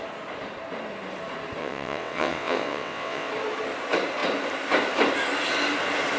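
Yellow Seibu electric commuter train running past, its wheels clacking over the rail joints in pairs of clacks over a steady rumble.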